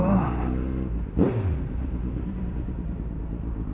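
Suzuki B-King's inline-four engine, through an aftermarket exhaust, pulling away with the revs rising. About a second and a half in the note swoops sharply down, then settles into a steady low hum.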